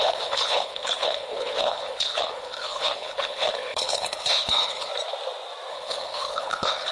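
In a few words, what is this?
eating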